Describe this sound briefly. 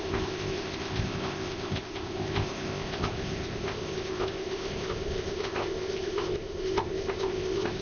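Town's 6:00 evening whistle sounding one steady held tone, over steady rain falling and dripping.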